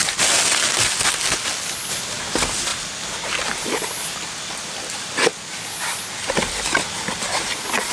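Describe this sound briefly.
Plastic bubble wrap crinkling and rustling in the hands as a wrapped cup is unwrapped, in irregular crackles, clicks and scrapes, with cardboard box flaps handled along the way.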